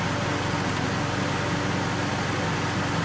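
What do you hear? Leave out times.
Steady mechanical hum and rush of air, like a ventilation fan running.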